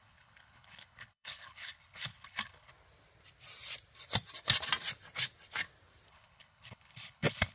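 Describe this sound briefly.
Irregular short scraping and knocking strokes of hand work on bamboo.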